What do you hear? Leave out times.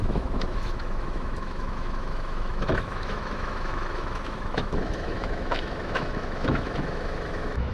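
Truck engine idling, with scattered clicks and knocks from the doors and handles as people climb in.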